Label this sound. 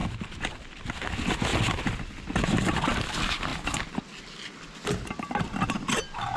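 pouring water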